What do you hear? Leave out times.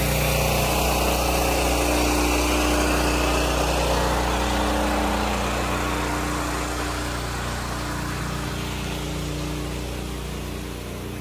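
Pressure washer engine running steadily while the downstream wand sprays a water and sodium hypochlorite mix onto a stucco facade, with a hiss from the spray.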